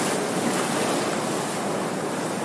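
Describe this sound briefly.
Steady rushing noise with no clear source, like surf or wind.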